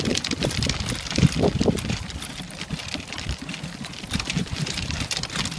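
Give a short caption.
Chalo Sulky BumbleBee dog wagon rolling over a dirt road behind a trotting four-dog team: a steady crunch and rattle of the wheels and rig.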